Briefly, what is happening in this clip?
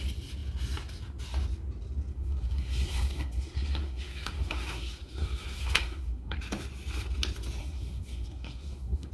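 A sheet of paper being folded and creased by hand.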